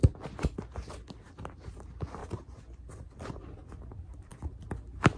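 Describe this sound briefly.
Tarot cards being shuffled and handled by hand: a run of irregular soft card clicks and snaps, with brief stretches of card sliding against card.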